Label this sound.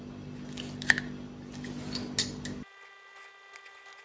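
knife cutting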